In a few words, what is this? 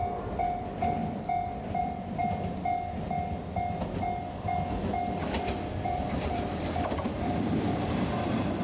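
level crossing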